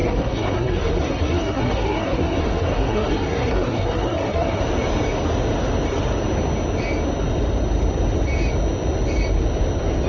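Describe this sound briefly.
Inside a New York City subway car on the A line, running between stations: a steady rumble of wheels on rail, with scattered clicks and ticks from the track and a thin, high, steady whine.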